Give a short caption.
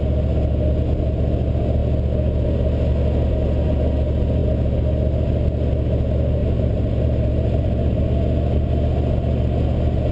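1983 Chevy C30 pickup's 6.2-litre diesel V8 running at road speed, heard from inside the cab.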